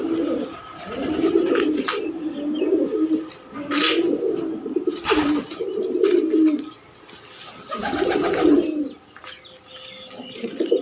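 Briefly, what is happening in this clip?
Domestic pigeons cooing in repeated low phrases with short gaps between them, with a few sharp clicks in between.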